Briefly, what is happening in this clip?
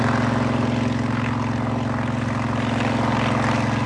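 Kamov Ka-26 helicopter in flight, its twin radial piston engines and coaxial rotors running steadily.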